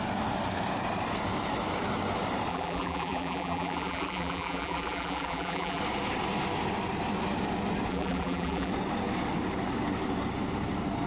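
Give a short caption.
John Deere tractor's diesel engine running steadily under load while driving a mounted reaper that is cutting standing crop.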